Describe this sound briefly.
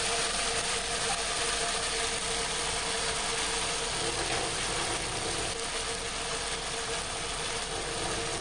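Ground onion-garlic spice paste sizzling and crackling in hot oil in a kadhai.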